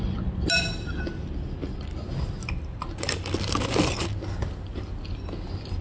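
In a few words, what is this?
spoon and cracker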